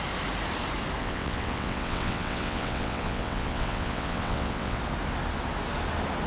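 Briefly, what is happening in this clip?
Steady road traffic noise on a busy city street, a constant hum of passing vehicles.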